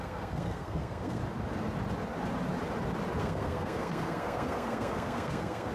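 Class 33 diesel locomotive's Sulzer eight-cylinder engine running steadily as the locomotive draws past close by, with a few sharp clicks along the way.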